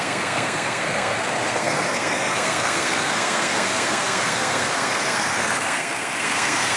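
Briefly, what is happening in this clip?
Water rushing steadily over the rock lip of a waterfall, heard close up right where it starts to fall.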